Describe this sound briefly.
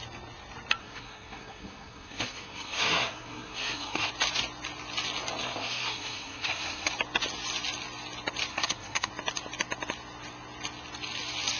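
Household handling noises.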